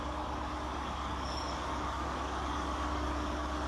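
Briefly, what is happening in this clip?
ScotRail Class 43 High Speed Train pulling slowly into the platform. The leading diesel power car's engine rumbles past first; the coaches follow with brief high-pitched squeals as they roll by.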